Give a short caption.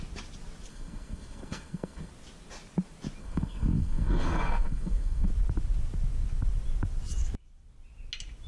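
Hand-tool work on a truck's rear differential cover.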